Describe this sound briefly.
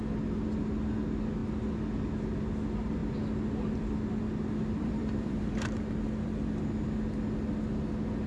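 Steady cabin noise of an Airbus A320 in flight, heard from a window seat over the wing: the drone of the jet engines and airflow with a steady low hum.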